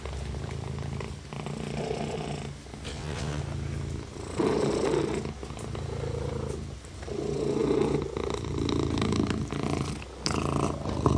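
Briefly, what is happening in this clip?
Kitten purring steadily, the purr swelling and fading with each breath.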